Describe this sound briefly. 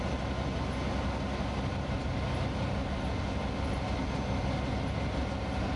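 Old Malaxa 1000 diesel railcar running at a steady speed, heard inside the cab: a constant diesel engine drone with wheel and rail running noise.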